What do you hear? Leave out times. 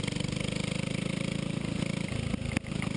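Racing kart's engine running steadily at race speed, heard onboard, with its note dipping briefly a few times.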